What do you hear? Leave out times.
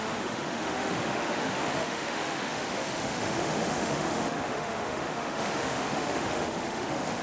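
Ocean surf breaking and washing ashore: a steady, dense rush of waves, changing abruptly in tone a few times.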